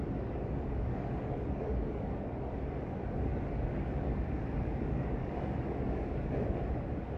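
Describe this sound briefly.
A train running through a tunnel, heard from inside the carriage.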